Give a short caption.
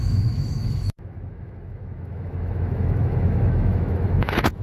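Steady low road and engine rumble heard from inside a moving car.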